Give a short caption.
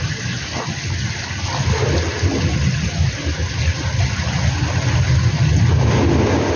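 Wind buffeting the microphone in uneven gusts, a rushing, rumbling noise that swells and eases.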